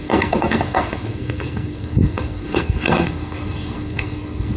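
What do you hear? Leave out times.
Sharp clicks and knocks of a screwdriver working a screw in the plastic housing of a Philips Diva iron while the iron is handled on a wooden bench. These are separate hard taps at irregular intervals, a few louder than the rest.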